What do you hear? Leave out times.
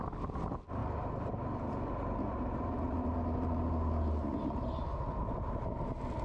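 Motorcycle on the move: the engine runs steadily under wind buffeting the handlebar-mounted microphone, with road noise from the wet surface.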